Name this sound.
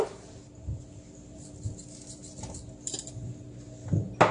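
pepper grinder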